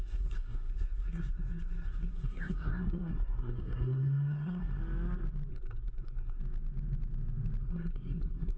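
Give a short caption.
Car engine heard from inside the cabin, its pitch rising several times as the car accelerates, over a steady low road rumble.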